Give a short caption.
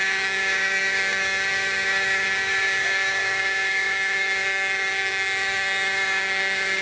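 Hybrid RC helicopter in flight: its OS 50 Hyper glow two-stroke engine and rotor make a steady drone.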